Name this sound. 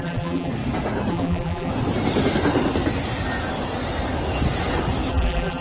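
freight train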